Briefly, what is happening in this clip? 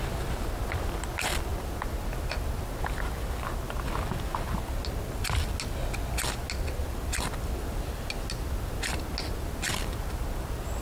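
Dry twigs and fatwood kindling snapping and crackling.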